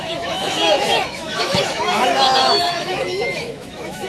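Several voices calling out and chattering over one another during a football match, with one short low thud about halfway through.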